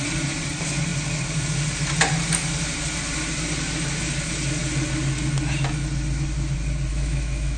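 1968 Camaro engine idling steadily, with a single click about two seconds in.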